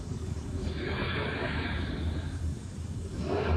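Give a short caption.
A woman breathing slowly and audibly.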